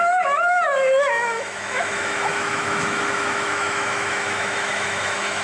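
An Alaskan Malamute gives a drawn-out, wavering call that bends up and down in pitch for about two seconds. A pet blow dryer rushes steadily underneath and runs on alone after the call stops.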